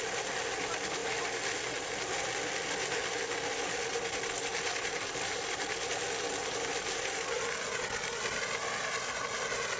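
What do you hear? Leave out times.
Hard plastic wheels of a towed ride-on toy car rolling over asphalt: a steady, loud grinding rumble.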